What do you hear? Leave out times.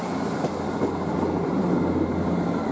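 Class 158 diesel multiple unit pulling away and passing close by, its underfloor diesel engines running under load with a high whine that rises in pitch as it gathers speed. The whine drops in pitch and the sound fades as the unit goes by. There are light wheel clicks on the track early on.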